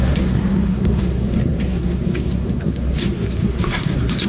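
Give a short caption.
A steady engine drone, with scattered sharp clicks and scrapes from a wooden stick digging into wet clay soil.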